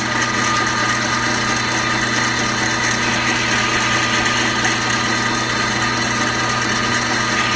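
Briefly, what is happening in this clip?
1953 BCA jig borer running steadily, its motor and spindle drive giving a constant hum made of several steady tones while the tool cuts into a brass workpiece.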